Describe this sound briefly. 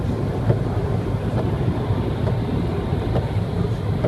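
Steady low rumble of a car driving on a wet freeway, heard from inside the cabin, with scattered light ticks of rain on the windshield.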